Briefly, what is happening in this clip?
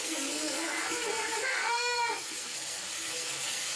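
Warm water running from a bathroom basin tap onto a cloth diaper insert that is rinsed and squeezed by hand under the stream.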